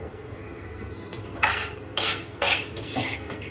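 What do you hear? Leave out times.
Steel spatula scraping and knocking against a kadai while stirring a tomato and onion chutney mixture, in several bursts of clicks and scrapes with short pauses between.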